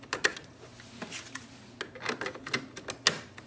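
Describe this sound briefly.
Plastic clicks and clacks of printer ink cartridges being pushed down into an Epson WorkForce WF-7820's cartridge holder and snapping into their locked position, a dozen or so short sharp clicks spread through.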